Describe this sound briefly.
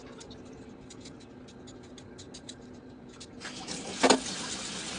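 Kitchen tap running in short spells into a stainless steel sink as peeled potatoes are rinsed under the stream, with a few sharp knocks in between and a faint steady hum underneath.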